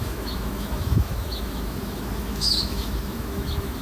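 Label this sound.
bird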